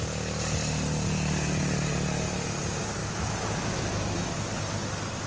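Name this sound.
engine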